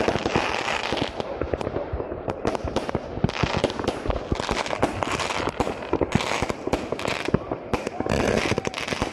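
Many fireworks going off at once: a dense, unbroken run of crackles and bangs, with a hiss near the start.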